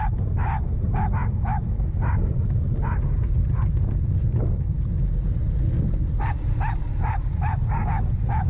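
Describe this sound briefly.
Two small dogs yipping and barking excitedly in rapid, repeated bursts, their excitement at heading to the park.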